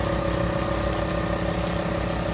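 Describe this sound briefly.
Tractor engine running steadily while pulling a slurry tanker spreading manure, with an even pitch and slowly growing fainter.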